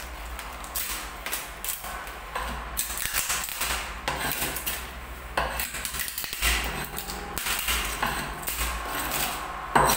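Steel chisel and scraper blade scraping and prying loose, weathered veneer off a wooden tabletop, in irregular scratchy strokes with small clicks and cracks as pieces break away.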